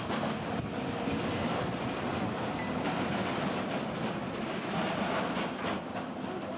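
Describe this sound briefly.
Double-decker electric tram running on its rails close by, with steady wheel rumble and clatter over the track.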